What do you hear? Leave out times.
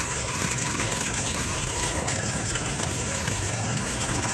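Steady rush of water pumped through a homemade upflow pond filter, pouring out of the top and splashing down, with air bubbling up through the clear filter column.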